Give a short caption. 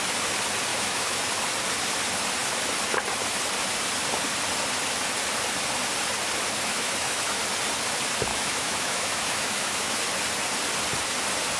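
Steady rushing water noise, a loud even hiss with a few faint ticks.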